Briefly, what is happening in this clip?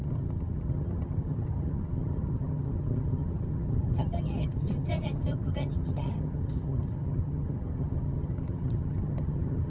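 Steady low road and tyre rumble heard inside the cabin of a moving Tesla, an electric car with no engine note.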